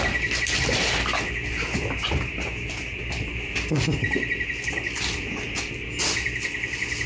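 Doodle puppies moving about a pen: paws scuffling and scratching, with a brief low grunt about three and a half seconds in. A faint steady high pulsing hum runs underneath.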